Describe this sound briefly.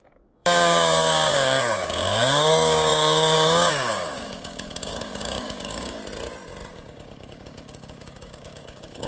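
Two-stroke chainsaw running and cutting into a tree trunk.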